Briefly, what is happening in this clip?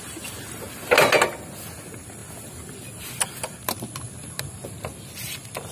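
Small clicks and a short rattle from the motorcycle's controls being handled.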